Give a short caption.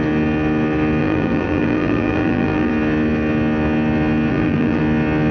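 CFM56 turbofan engine of an Airbus A319 at climb power after takeoff, heard from the cabin beside the engine. It is a loud, steady drone made of many held tones over a rumble, unchanging throughout.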